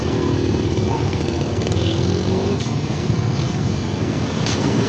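Busy city street traffic running steadily: the engines of passing cars, motorcycles and a truck, with passers-by talking.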